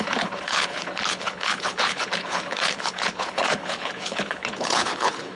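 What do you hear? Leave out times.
A folding knife cutting through a crisp head of napa cabbage on a wooden board: a quick, irregular run of crunches and snaps as the blade splits the leaves.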